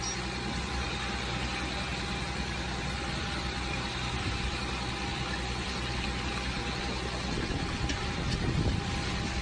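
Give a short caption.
Diesel engine of a tipper truck running steadily while its body is tipped, with a steady whine over the engine.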